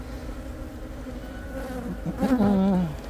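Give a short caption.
Honeybees buzzing around an opened nucleus hive, a steady hum.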